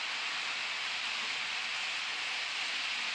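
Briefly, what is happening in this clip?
HO scale model freight train rolling along the layout track: a steady rushing hiss of small metal wheels on the rails and the locomotive's little motor.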